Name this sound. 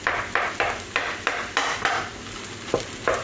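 stir-frying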